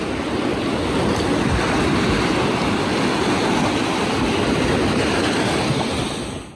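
Sea surf breaking and washing over a rocky shoreline: a steady rush of water that swells slightly in the middle, then cuts off suddenly just before the end.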